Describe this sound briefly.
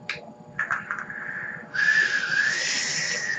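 A long draw on a triple-coil, sub-ohm IGO W14 rebuildable atomizer: a couple of light clicks.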